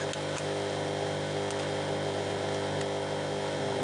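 A steady low hum made of several fixed tones, with two sharp clicks in the first second and a fainter click a little later.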